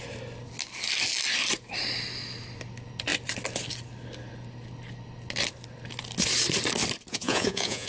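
Cardboard shipping box and its contents being handled: several irregular rasping, rustling bursts of cardboard and paper sliding and flexing, with a few sharp knocks.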